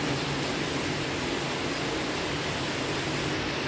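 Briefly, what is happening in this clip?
Heavy rain pouring down in a steady, dense hiss, unbroken throughout.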